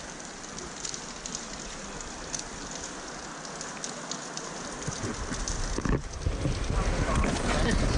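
Steady hiss of light rain on a wet stone street. About five seconds in, louder low rumbling of wind buffeting the microphone builds up and covers it.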